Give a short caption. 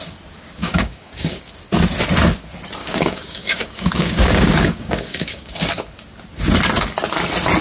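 Dry wood chips and splinters rustling and clattering as they are gathered by hand from a woodpile.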